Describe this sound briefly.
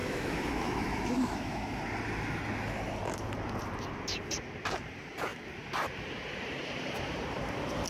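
Steady outdoor background noise of wind and distant road traffic.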